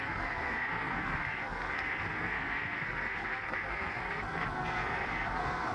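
Steady rush of wind on a Sony HDR-AS30V action camera's microphone on a bicycle moving at about 43 km/h, mixed with the hiss of the tyres on the asphalt.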